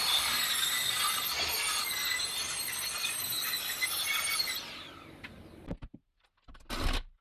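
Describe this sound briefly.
Cordless drill driving screws into OSB wall panels in repeated short bursts, among scraping and knocking of the sheets being fitted.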